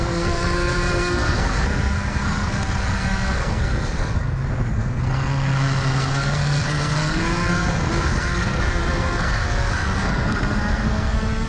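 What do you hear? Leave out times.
IAME KA100 two-stroke kart engine at racing speed, heard from on board. Its pitch climbs steadily down each straight and drops sharply as the driver lifts for corners, several times over.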